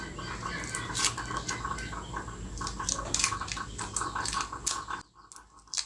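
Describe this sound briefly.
Knife scraping the papery skin off a garlic clove.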